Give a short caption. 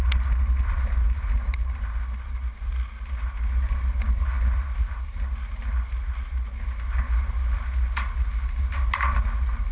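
Off-road vehicle driving slowly over a rough dirt track: a steady deep rumble of engine and tyres, with a few sharp knocks from bumps in the track.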